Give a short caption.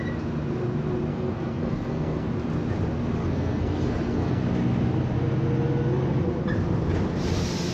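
Cabin sound of a MAN Lion's Classic city bus under way: its MAN E2876 straight-six CNG engine and ZF Ecomat 6HP504C automatic gearbox running with a steady rumble and a whine whose tones shift in steps as the load and gears change.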